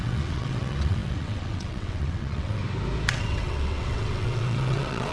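Low steady mechanical hum with a few faint clicks through it.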